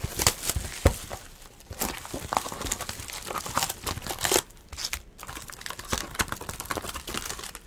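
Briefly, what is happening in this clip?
Clear plastic shrink wrap crinkling and tearing as it is stripped off a sealed cardboard box of trading-card packs: an irregular run of crackles and rips.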